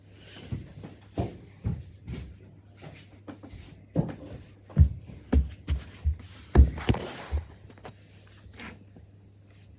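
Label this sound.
thumps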